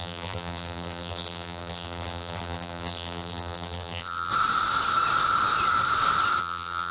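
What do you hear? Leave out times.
Chorus of 17-year periodical cicadas.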